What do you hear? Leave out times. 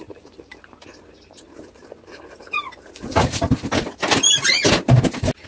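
Crunchy cereal being chewed close to the microphone, with a plastic spoon clicking and scraping in a ceramic bowl.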